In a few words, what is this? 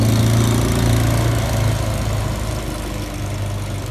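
boat engine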